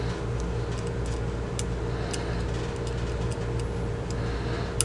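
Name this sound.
bolt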